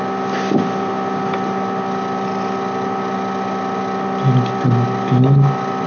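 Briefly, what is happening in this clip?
Steady electrical hum made of several fixed tones.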